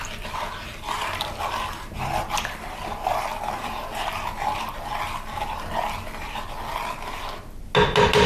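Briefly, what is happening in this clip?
Wooden spoon stirring a beer-and-sherry mixture in a ceramic mixing bowl: soft, steady swishing and scraping of liquid against the bowl.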